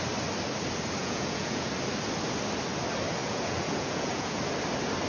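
Panasonic FM15E2 60-inch ceiling fan running: a steady, even whoosh of air moving off its spinning blades.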